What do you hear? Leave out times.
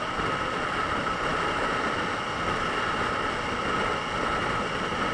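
Honda CBR954RR inline-four sport bike cruising steadily at motorway speed, its engine drone mixed with a steady rush of wind over the fairing and microphone.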